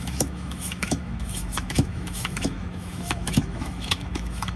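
Round Dobble picture cards being handled and dealt onto a tabletop: light, irregular clicks and taps, over a steady low hum.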